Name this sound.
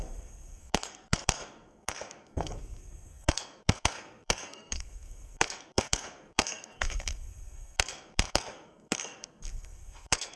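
pistol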